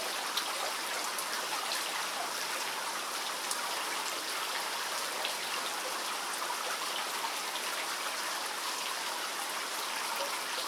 Listening to the dripping walls of mineral water evaporation tower. Night time - no constantly talking crowd inside...
Birštono savivaldybė, Kauno apskritis, Lietuva, 19 June 2022